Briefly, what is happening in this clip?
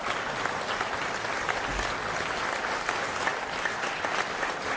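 Audience applauding: a dense, steady mass of many hands clapping, following the close of an orchestral passage.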